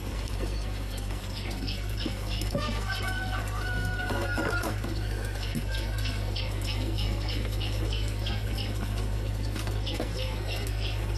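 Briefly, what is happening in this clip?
Birds calling.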